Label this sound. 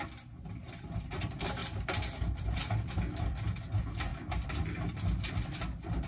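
cheese grater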